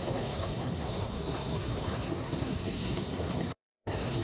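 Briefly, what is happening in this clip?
MEMU train in motion heard from on board: a steady loud rush of wheel, rail and wind noise.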